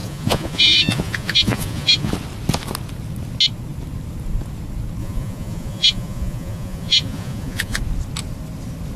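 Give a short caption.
Footsteps crunching on frozen snow.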